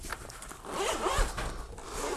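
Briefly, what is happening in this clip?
Zipper on a black semi-rigid Hohem gimbal carrying case being pulled open around its edge in several short rasping pulls.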